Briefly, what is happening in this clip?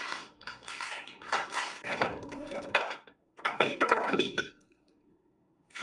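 Air-fried sweet potato balls tumbling from an air-fryer basket onto a ceramic plate.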